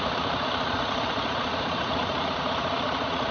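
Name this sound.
diesel engine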